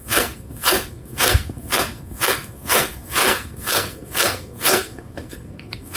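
Roasted, skinned peanuts being winnowed in a woven winnowing basket: a rhythmic rattling rush of nuts and papery skins on the weave with each shake, about two shakes a second, stopping about five seconds in.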